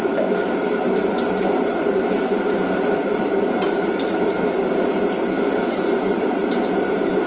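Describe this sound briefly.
Steady machine hum with a constant high whine throughout, and a few light knocks and rattles as a lawn edger is tipped and turned on a wooden workbench.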